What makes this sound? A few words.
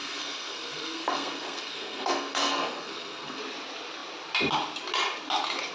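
spoon on jar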